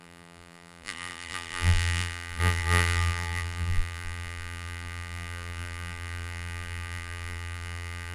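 Motorcycle engine started on its electric starter: a brief crank of under a second, then it catches, is blipped a few times and settles into a steady idle.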